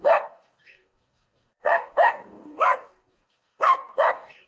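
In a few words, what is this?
dog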